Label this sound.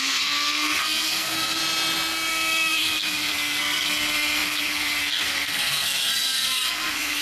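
rotary tool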